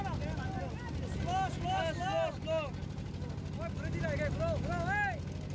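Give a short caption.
Motorboat engine running with a steady low hum.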